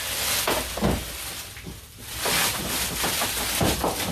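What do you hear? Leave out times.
Clear plastic packaging bag crinkling and rustling as it is pulled off and balled up, mixed with several knocks and bumps from handling the boxed hose-reel unit.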